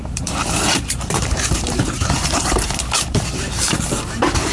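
Plastic wrap crinkling and cardboard scraping as a sealed hockey card hobby box is unwrapped and opened by hand: a quick irregular run of sharp crackles, clicks and rustles.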